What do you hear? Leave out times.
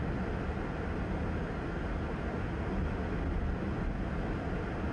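Freight train of covered hopper cars rolling past: a steady, even rumble of steel wheels on rail, heard from inside a car.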